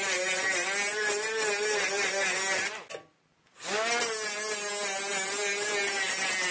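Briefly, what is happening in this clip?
Angle grinders working a steel bar clamped in a vise. A small cordless angle grinder whines in short starts and runs, its pitch wavering under load.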